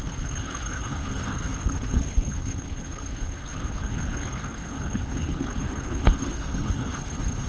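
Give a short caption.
Wind rumbling and buffeting on the camera microphone, an uneven low noise with no distinct events. A faint steady high-pitched whine runs under it.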